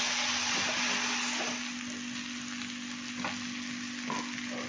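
Chopped onion, tomato and green chilli sizzling in coconut oil in a metal kadai while a wooden spatula stirs them, with a few scrapes and taps of the spatula against the pan. The sizzle is loudest in the first second or so, then settles lower.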